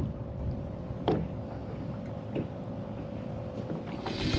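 Steady low hum of a fishing boat on the water, with a few faint clicks and knocks on board; near the end a buzzing, whirring hiss starts up.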